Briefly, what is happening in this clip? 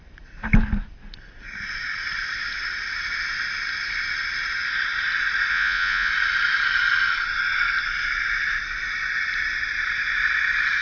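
Pool water sloshing and knocking against a waterproof action camera at the water's edge.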